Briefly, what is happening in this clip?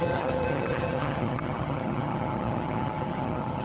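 MTR M-Train electric multiple unit running, heard from inside the passenger car: a steady rumble of wheels and running gear.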